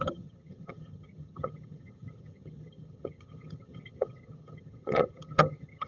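Water lapping and sloshing against the hull of a small wooden outrigger boat, with scattered short slaps and knocks, the loudest about a third of half a second in and twice about four and a half seconds in.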